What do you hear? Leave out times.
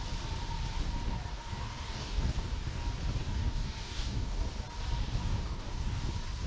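Wind buffeting the onboard camera's microphone on a fast-sailing F18 catamaran, with water rushing and hissing past the hulls in surges. A thin, steady high hum runs underneath throughout.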